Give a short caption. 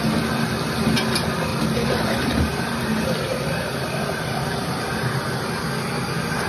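Bathtub faucet running steadily as soap is rinsed off trombone parts.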